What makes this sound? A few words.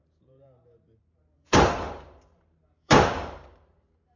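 pistol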